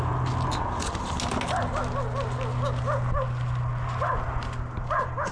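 A dog whining in runs of short rising-and-falling yelps, with footsteps crunching on stony ground and a steady low hum underneath; one sharp knock about three seconds in.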